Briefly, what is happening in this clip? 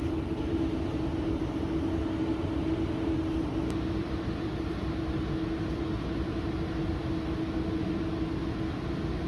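Steady rumble of a Metrolink commuter train in motion, heard inside the passenger coach, with a constant hum.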